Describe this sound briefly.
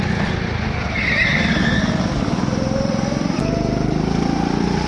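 Go-kart running at speed around a track, its engine note rising and falling with the throttle through the corners.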